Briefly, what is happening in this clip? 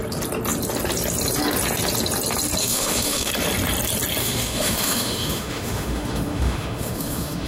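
Water running, with many small splashes and drips.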